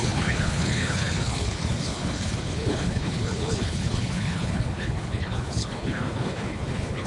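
Steady low rumble of wind buffeting the microphone, with faint voices of people nearby.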